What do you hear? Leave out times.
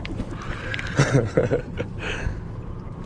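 Boat motor running steadily under a haze of wind and water noise.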